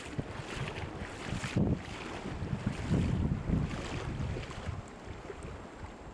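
Wind buffeting the microphone in uneven gusts over the steady rush of river water, easing off in the second half.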